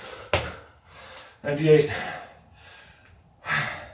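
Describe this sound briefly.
A man's heavy, voiced gasping and groaning breaths while doing Navy SEAL burpees, labouring late in a hard set of a hundred. A couple of sharp knocks cut through the breathing.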